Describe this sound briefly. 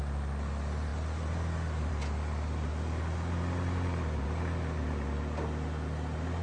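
A vehicle engine running at low revs, its pitch rising and falling slightly several times with light throttle.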